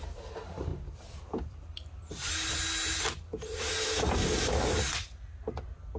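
Electric drill boring holes through a plastic pipe: two short runs of about a second each, starting about two and a half seconds in and again about four seconds in, the second louder. These are the intake holes being drilled in a plastic well pipe that will carry a filter.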